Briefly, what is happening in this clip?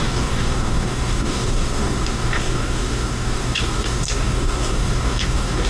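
A person chewing a mouthful of blueberries and blackberries: faint, scattered wet mouth clicks.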